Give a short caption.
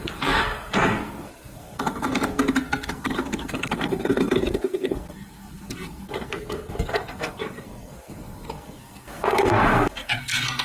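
Hand-assembly noises on a metal amplifier chassis: clicks, knocks and scrapes as a circuit board and cables are handled and fitted.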